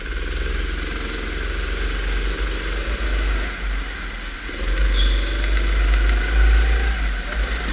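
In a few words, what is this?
go-kart engine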